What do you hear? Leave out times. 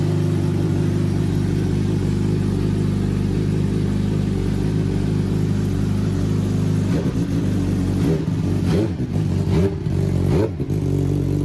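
Suzuki GSX-R1000 L9R inline-four superbike engine with a Yoshimura titanium exhaust, running at a steady speed.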